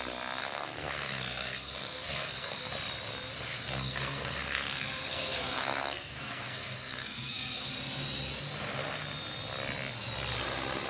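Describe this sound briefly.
Electric 3D RC helicopter flying aerobatics: a high motor and rotor whine with rotor chop, its pitch and loudness rising and falling as it swoops and changes direction.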